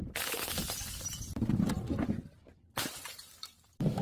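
Glass jars filled with coloured powder rolling off a ramp and shattering on paving stones: a run of glass crashes and crunches, cut off abruptly about three seconds in, then a shorter burst of breaking glass near the end.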